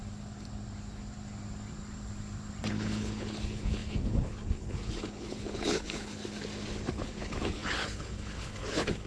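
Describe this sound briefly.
Wood fire burning in a small folding steel fire pit.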